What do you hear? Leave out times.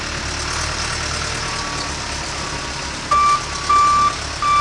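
John Deere 310D backhoe loader's four-cylinder diesel engine running as the machine drives and turns, its engine note rising and falling. A reversing alarm beeps in stretches.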